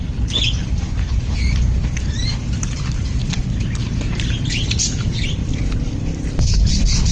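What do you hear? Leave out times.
Birds chirping and calling over a steady low rumble.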